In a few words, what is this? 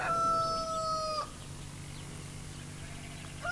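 rooster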